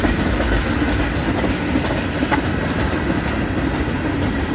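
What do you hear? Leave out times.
Freight cars of a manifest train rolling past, tank cars and covered hoppers. Their steel wheels make a steady rumble and clatter on the rails.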